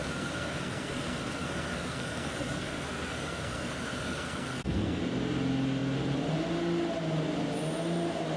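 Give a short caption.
Jeep 4.6 litre stroker inline-six running on an engine dynamometer.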